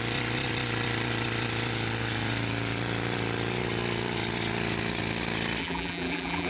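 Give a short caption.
Pneumatic jackhammer rock drill hammering continuously into hard rock, a loud, steady, rapid clatter without a break.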